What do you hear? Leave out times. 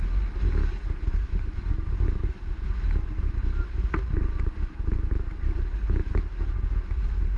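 Steady wind rush and road noise of a car driving along, picked up by a camera mounted on its hood, with a heavy low rumble throughout.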